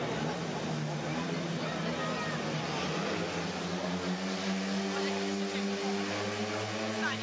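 Several 500 cc single-cylinder speedway bike engines revving at the start gate. They settle into a steady held rev from about halfway through, with a brief rise in pitch near the end.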